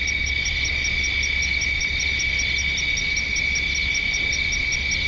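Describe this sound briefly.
Night-time chorus of crickets and other insects.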